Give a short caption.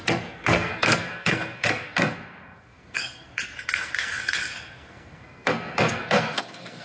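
Repeated hammer blows on the crumpled steel of a car's rear body panel, trunk floor and pulling clamp, knocking out collision damage while a frame machine holds it under pull to relieve the tension in the metal.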